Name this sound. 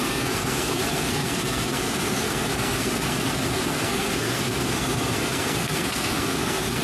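hiss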